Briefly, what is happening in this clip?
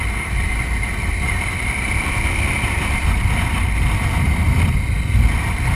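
Wind rushing and buffeting over a bike-mounted camera on a moving BMW motorcycle. Beneath it the engine rises and falls in pitch through the curves.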